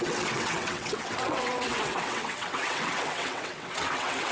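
Tank water splashing and sloshing as a large freshwater stingray thrashes against a hand net, with scattered sharp splashes.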